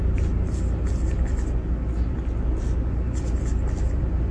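Whiteboard marker scratching on a whiteboard in short, intermittent strokes as a servo-driven robot arm writes the digit 5, over a steady low hum.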